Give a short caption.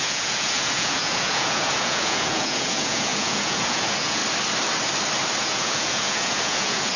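Automatic rollover car wash brushes rotating and scrubbing a wet car amid spraying water: a steady rushing noise with faint regular ticks.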